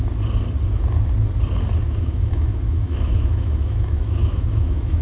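Domestic cat purring, a steady low rumble, while a kitten nurses from its mother.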